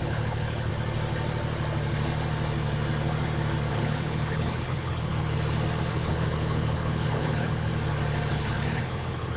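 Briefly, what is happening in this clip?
Excavator's diesel engine running steadily, its note shifting a few times.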